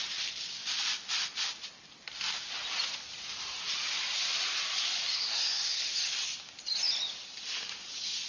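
Rustling and crackling of hands working with material, with short sharp crackles in the first two seconds and a few faint high chirps later on.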